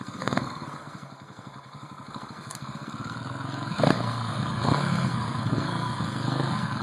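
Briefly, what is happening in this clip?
Small dirt bike's engine running as it is ridden, revving up and down.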